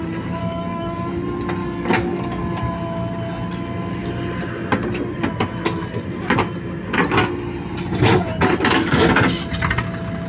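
JCB 3DX backhoe loader's diesel engine running steadily while the backhoe digs soil and dumps it into a tractor trolley. Scattered clanks and knocks, with a loud cluster of scraping and falling-dirt noise about two-thirds of the way through.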